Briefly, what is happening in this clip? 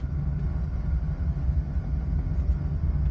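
Oil-fired boiler's burner firing steadily, a low, even rumble from the flame and burner blower.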